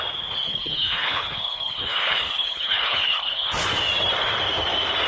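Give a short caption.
Fireworks going off.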